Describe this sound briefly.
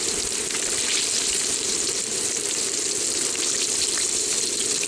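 Whole striped red mullet frying in hot oil in a wok.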